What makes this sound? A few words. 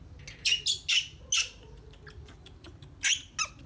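animal call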